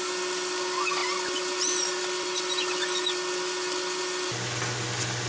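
Steady mechanical hum and hiss, with faint light clicks of a silicone spatula mixing minced chicken filling in a pan; the hum shifts to a lower tone about four seconds in.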